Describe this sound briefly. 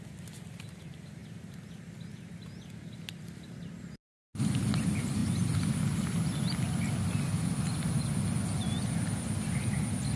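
Open-air ambience over rice paddies: wind rumbling on the microphone, a steady high insect trill and scattered short bird chirps.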